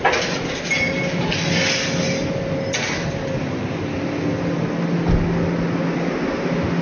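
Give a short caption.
Diesel engines of demolition excavators running steadily.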